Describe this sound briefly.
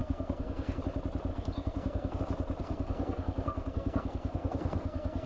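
Kawasaki KLR650's single-cylinder four-stroke engine running steadily as the motorcycle is ridden at low speed.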